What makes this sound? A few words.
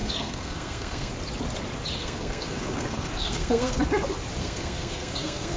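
bird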